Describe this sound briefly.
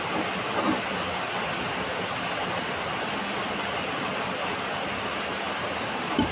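Heavy rain, a steady loud hiss of downpour. A few short knocks sound over it.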